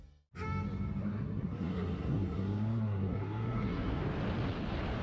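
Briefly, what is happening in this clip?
Motorcycle engine running at road speed, heard from an onboard camera with heavy wind rush.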